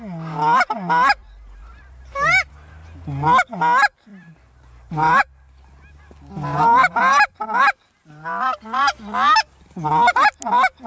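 Goose call blown close by: runs of short honks and clucks, each breaking from a low note up to a high one, with brief pauses between runs.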